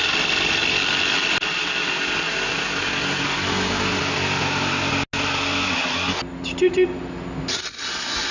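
Black+Decker corded jigsaw cutting a perforated metal strap bracket, running steadily for about six seconds. A few clicks follow, then a second, shorter burst of power-tool noise.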